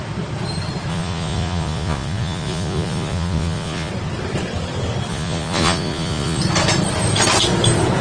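Steady low rumble of motor traffic, with a few sharp clicks and knocks between about five and a half and seven and a half seconds in, as a sander's plastic base pad is handled.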